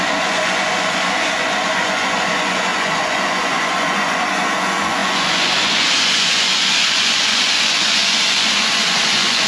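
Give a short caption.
Steam locomotive Sir Nigel Gresley, an LNER A4 Pacific, standing and hissing steam in a loud, steady rush that swells and eases a few times, with no exhaust beat.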